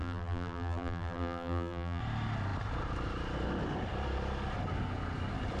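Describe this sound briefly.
Motorcycle engine running steadily as the bike is ridden along an unpaved forest road.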